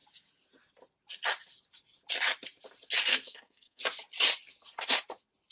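A sheet of paper being torn by hand in several short rips, tearing off a piece.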